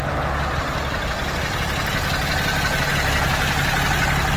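Pickup truck engine idling steadily, a low even hum.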